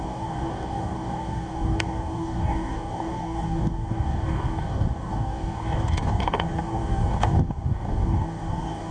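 Wind rumbling on the microphone, gusting stronger partway through, over a steady low hum, with a few sharp clicks and knocks of handling.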